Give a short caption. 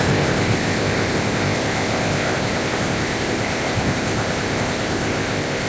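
Shallow mountain stream flowing over rocks, a steady, unbroken rush of water.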